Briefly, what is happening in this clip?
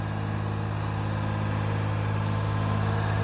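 Ford 4000 SU tractor engine running at a steady speed while pulling a fertilizer spreader across the field.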